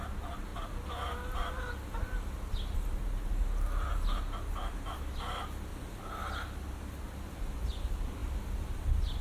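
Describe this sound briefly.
Chickens clucking in two bouts of short calls.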